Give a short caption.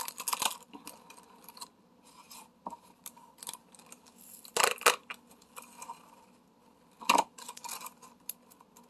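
Diamond painting worked by hand: irregular small clicks, taps and scratchy rustles of the drill pen and resin drills on the canvas and tray.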